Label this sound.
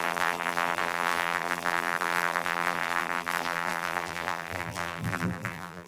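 audience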